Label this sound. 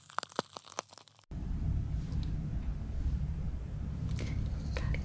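room hum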